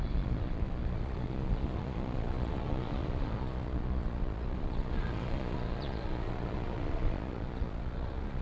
Bitan, Xindian District, New Taipei City - Thunder
Sitting on the embankment side, Viaduct below, Thunder
New Taipei City, Taiwan, 28 July 2015